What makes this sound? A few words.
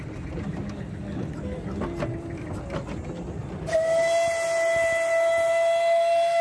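steam whistle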